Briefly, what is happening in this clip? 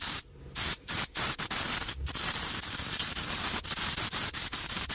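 Compressed-air solvent spray gun hissing in long bursts with many short breaks as the trigger is worked, washing cleaner over the oil-soaked front of an engine.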